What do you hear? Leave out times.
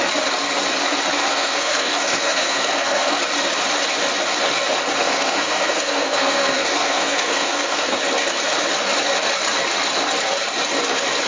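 DeWalt XRP 18V cordless drill driving a Blue Boar 6-1/4-inch carbide-tipped (TCT) self-feed hole saw through 3/4-inch plywood: the drill's motor whine with the steady grinding of the saw teeth cutting wood.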